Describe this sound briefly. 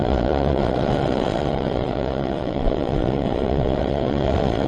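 Ocean surf surging and breaking over a rock ledge as a continuous wash of water that swells and eases, with wind buffeting the microphone.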